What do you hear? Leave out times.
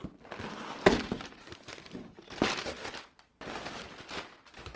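A cardboard shipping box being opened by hand: tape torn, flaps pulled open with crinkling and rustling, and a string of sharp knocks and thunks as the box is handled.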